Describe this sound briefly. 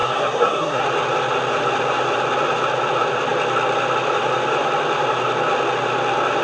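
A Dapol model Class 52 Western locomotive's sound decoder playing the SWD Western diesel sound through its EM1 speaker: a faint steady hum.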